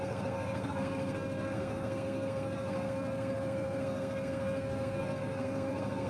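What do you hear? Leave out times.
Engine-driven tapioca flour mill running steadily.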